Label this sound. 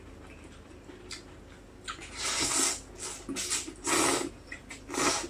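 noodle slurping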